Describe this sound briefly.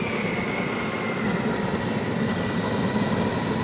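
Electric ducted fan (Schübeler impeller) of a large RC M-346 model jet running with a high whine over a rushing noise, its pitch rising and falling as the throttle changes.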